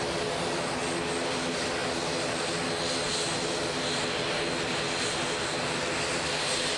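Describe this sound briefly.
Jet airliner engines running steadily at high power on the runway, with a high whine over a low hum.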